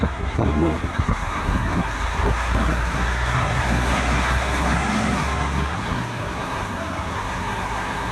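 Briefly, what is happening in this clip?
Heavy diesel truck engines at close range: a Peterbilt truck pulls through, its engine note stepping up and down as it works through the gears.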